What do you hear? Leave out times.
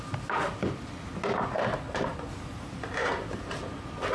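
Plastic vegetable slicer-grater and its parts being handled on a wooden table: irregular knocks, clatters and short scrapes, some in quick clusters.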